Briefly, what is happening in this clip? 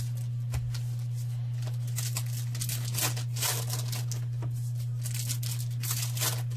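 Trading-card pack wrappers torn open and crinkled by hand, in many short, sharp crackles scattered throughout, over a steady low hum.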